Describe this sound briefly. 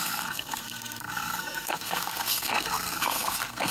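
Irregular crunching and scraping on gravel with scattered sharp clicks and knocks, with no motor running.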